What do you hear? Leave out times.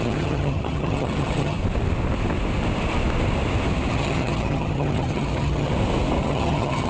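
Freight train of covered hopper cars passing close by, with a steady rumble and clatter of wheels on rail. After a cut, a locomotive's air horn sounds over low wind rumble.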